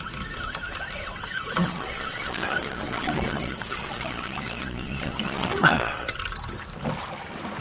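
Water sloshing and lapping against a small fiberglass boat's hull, with a couple of louder splashes about one and a half and five and a half seconds in.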